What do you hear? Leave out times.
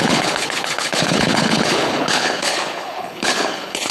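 Staged battle gunfire effects.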